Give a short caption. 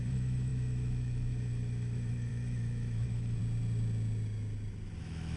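Suzuki SV-series V-twin motorcycle engine running steadily at road speed, heard from a camera on the bike, with wind rush.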